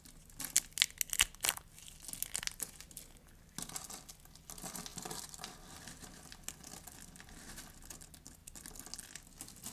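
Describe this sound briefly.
Dry soap crunching and crackling as it is broken and crushed in the hands.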